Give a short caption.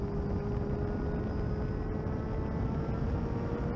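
Thunder Roadster race car at speed, heard onboard: heavy wind rush over the open cockpit and microphone, with the engine note climbing in pitch several times as it accelerates.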